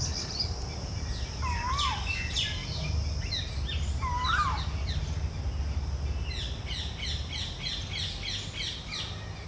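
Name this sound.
birds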